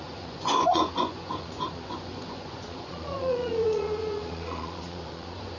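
A woman's wordless vocal reaction: a sharp squeal about a second in, trailing into a fading run of short laugh-like bursts, then a drawn-out whimpering hum that falls in pitch and levels off.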